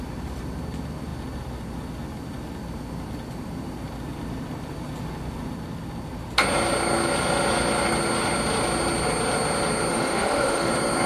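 Automatic bolt tension tester starting up about six seconds in and running steadily with a high machine whine as it snug-tightens a tension control bolt's nut. Before that, only a low steady machine hum.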